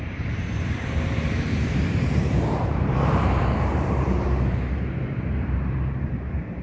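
A road vehicle driving past: tyre and engine noise swells to a peak about two and a half seconds in, then fades away.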